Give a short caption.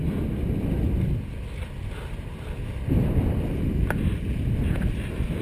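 Heavy wind buffeting the microphone in gusts, over the rush of water along the hulls of a Hobie 18 catamaran under sail.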